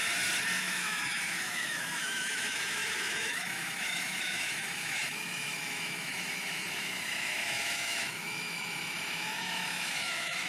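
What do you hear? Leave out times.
Parkside cordless circular saw on a 4 Ah battery ripping through a thick timber beam with the blade fully buried. The motor whine wavers and sags in pitch as it labours under the load, over the steady noise of a dust-extraction vacuum.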